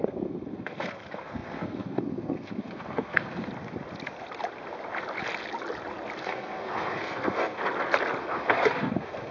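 Water splashing and slapping against the wooden hull of a sailing kayak driven through choppy water in strong wind, with wind buffeting the microphone. The splashes come thicker after about a second and a half.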